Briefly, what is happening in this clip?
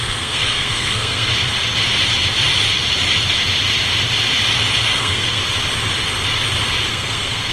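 Wind rushing over the microphone of a camera moving downhill at about 30 mph, mixed with the steady hiss and scrape of edges sliding over packed snow.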